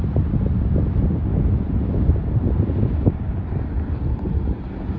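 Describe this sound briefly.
Low, steady drone of the diesel engine of the 1968 self-unloading lake freighter Frontenac as it passes, with a few steady tones in its hum. Wind gusts on the microphone.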